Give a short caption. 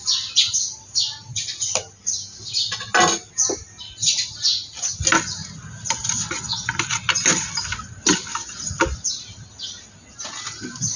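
Small birds chirping: many short, high chirps at an uneven pace. A few sharp clicks and knocks from things being handled on the table come through.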